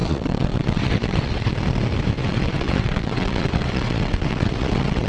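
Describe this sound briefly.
Kawasaki Z900 motorcycle running at highway speed, with wind noise on the microphone mixed into the engine's sound. It holds steady at the same level throughout.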